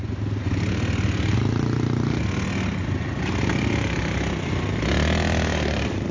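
Quad bike (ATV) engines running as riders drive through a shallow stream, with water splashing under the wheels.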